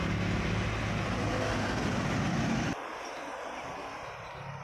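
Road traffic passing close by: engine and tyre noise, cutting off abruptly about three seconds in to a quieter stretch of road noise.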